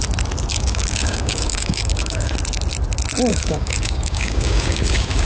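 Quick, irregular crunching and scraping in sandy soil, as hands dig a hole beside the gravestone. A brief voiced hum comes about three and a half seconds in.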